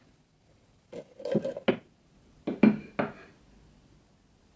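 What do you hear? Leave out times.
Many marbles rolling down through corrugated plastic pop tubes and along carved wooden tracks: a loud, continuous rolling rattle with a steady hum that builds up after the marbles are released. Before that come short, separate clatters of the plastic tubes being set down on the wooden frame.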